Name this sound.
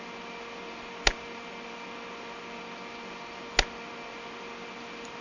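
clicks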